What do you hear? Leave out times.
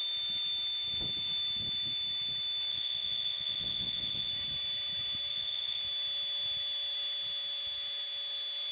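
Electric ducted fan in an RC rock crawler's chassis, spun up to about 15,000 rpm and running flat out: a loud, steady high-pitched whine with rushing air.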